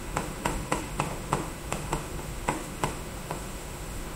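Marker pen writing on a whiteboard: faint, irregular taps of the tip against the board, several a second.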